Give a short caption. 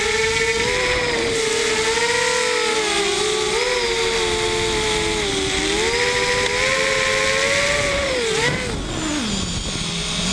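Multirotor drone's brushless motors and propellers whining in flight, the pitch rising and falling with the throttle during a PID-tuning flight.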